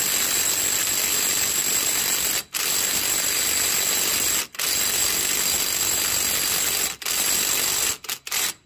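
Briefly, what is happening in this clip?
Electric impact wrench hammering on a rusted wheel-hub axle nut through a socket, trying to break it loose.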